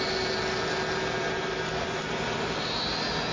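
MotionMaster SB55X five-axis CNC router running steadily: a constant rushing machine noise with a steady high tone and a lower steady hum, no change in level.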